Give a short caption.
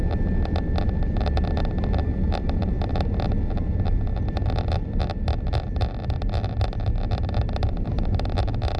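Airbus A330 airliner taxiing, heard from inside the cabin: a loud, steady engine and rolling rumble with a constant patter of small clicks and rattles.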